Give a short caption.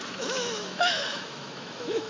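Several people laughing at a joke.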